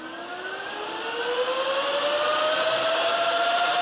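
Kaleido M6 Pro coffee roaster's bean-cooling fan switched on and spinning up: a whine that rises steadily in pitch over a growing rush of air, getting louder throughout.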